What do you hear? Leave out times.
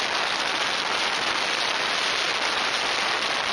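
Loud, steady rush of wind over a camera mounted on a motorcycle riding at highway speed.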